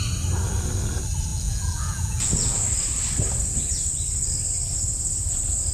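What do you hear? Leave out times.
Birds calling and chirping at scattered moments over a steady high insect drone and a low background rumble.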